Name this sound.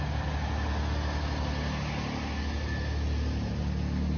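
diesel train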